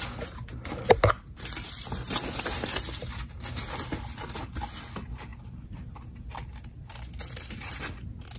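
Scissors cutting through printer paper in a run of short snips, with the paper rustling as the sheet is turned. A sharp click about half a second in is the loudest sound.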